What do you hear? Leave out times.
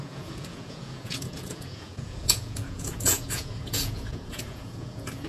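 Close-up eating sounds: mouth smacking and sucking on boiled shrimp, with scattered small clicks and crackles from shrimp shells being peeled by hand.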